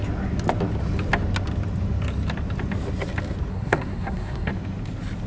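Wires and insulated spade connectors being handled and pushed onto switch terminals, a scatter of light clicks and rustles, over a steady low hum.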